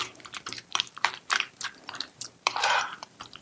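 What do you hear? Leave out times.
Fork stirring diced pickle into mashed avocado in an enamel bowl: irregular wet squelches and quick clicks of the fork against the bowl.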